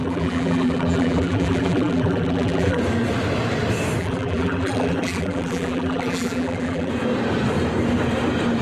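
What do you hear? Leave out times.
Double-stack intermodal freight train's loaded well cars rolling past close by: a loud, steady rumble of steel wheels on rail with clickety-clack from the trucks and brief sharp clanks now and then.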